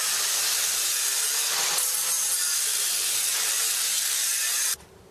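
Angle grinder cutting into a steel radiator mount bracket: a loud, steady grinding noise with a held motor tone, which cuts off suddenly about four and a half seconds in.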